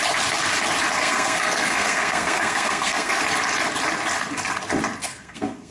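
Audience applauding, a dense patter of many hands clapping that holds steady for about five seconds and then dies away.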